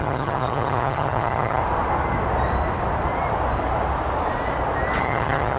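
Hitachi tracked excavator running as it digs, a steady low engine rumble with a faint thin whine above it.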